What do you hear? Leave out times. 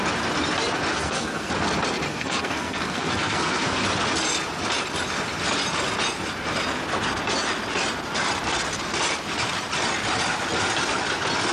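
Loaded sugar-cane wagons rolling slowly past close by, their steel wheels clattering over the rail joints with a steady run of irregular clicks and knocks.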